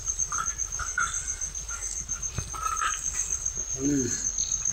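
An insect trilling steadily at a high pitch, in fine rapid pulses without a break.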